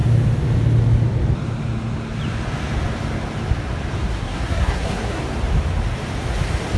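Wind buffeting the microphone over boat wake washing on the water, with a steady low boat-engine hum that fades out about one and a half seconds in.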